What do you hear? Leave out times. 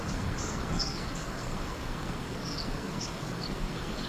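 Small birds calling: faint, high, short chirps, mostly falling in pitch, scattered throughout.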